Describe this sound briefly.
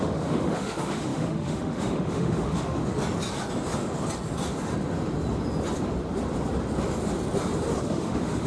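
Freight train of covered hopper cars rolling past: a steady rumble of steel wheels on rail, with clicks as the wheels cross rail joints.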